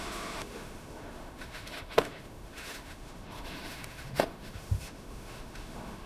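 Small metal nameplates clicking sharply twice, about two seconds apart, as a gloved hand handles them in a tray, followed by a short brushing rustle near the end. A faint hum cuts out about half a second in.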